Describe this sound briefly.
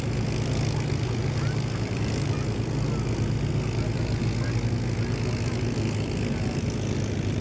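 Spitfire piston engines running steadily at low power as the fighters taxi past, one after another, propellers turning.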